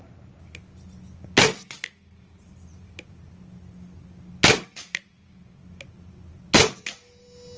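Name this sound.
air rifle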